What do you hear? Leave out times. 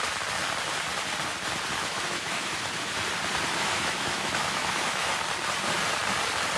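A long string of firecrackers going off on the ground: a rapid, unbroken crackle of small bangs that keeps up at an even level throughout.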